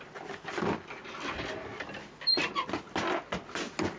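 A soft case full of banknotes being handled and shut: a single knock about a second in, then a run of quick knocks and rustles, with a brief high squeak, as the lid is closed.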